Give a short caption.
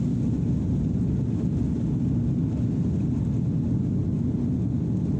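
Jet airliner's engines at takeoff thrust, heard from inside the cabin during the takeoff roll and climb-out: a loud, steady, deep roar.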